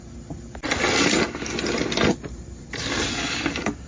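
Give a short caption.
Plastic TrackMaster toy train being taken apart with a screwdriver on a hard tabletop: scattered clicks and scrapes of plastic parts, with small metal pieces clinking.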